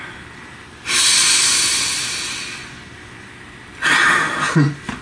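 A person taking deep breaths: a long breath lasting nearly two seconds, starting about a second in, then a shorter, stronger breath near the end that ends in a brief voiced sigh.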